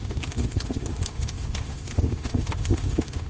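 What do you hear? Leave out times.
Fire burning: a low, steady roar with many sharp crackles and pops, gradually growing quieter.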